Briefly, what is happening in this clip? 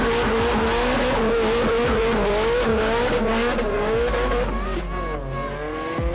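Nissan Silvia S15 drift car's turbocharged SR20DET engine held at high revs, its pitch wavering rapidly up and down, over the screech of the rear tyres spinning in smoke.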